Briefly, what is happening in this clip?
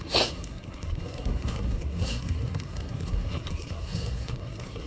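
Spinning fishing reel being cranked to wind in line, its gears whirring and ticking, over a steady rumble of wind on the microphone.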